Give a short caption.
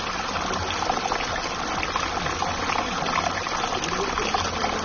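Shallow stream of water trickling over a flat rock slab and spilling into a still pool: a faint, steady burble.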